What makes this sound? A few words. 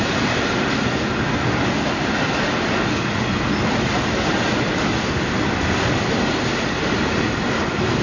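freight train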